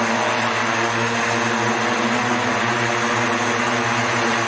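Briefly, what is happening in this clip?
SkyDrive SD-03 flying car's electric rotors whirring steadily in a hover, a drone-like hum with several steady tones over a rushing hiss.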